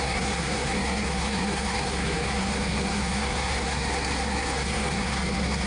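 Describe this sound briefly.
Truck-mounted concrete pump's diesel engine running steadily close by.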